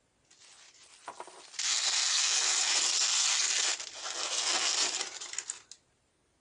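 Tissue paper crinkling as it is unwrapped from a small plastic toy ring. The crinkling starts faintly, turns loud about two seconds in, dips briefly about four seconds in and stops about a second before the end.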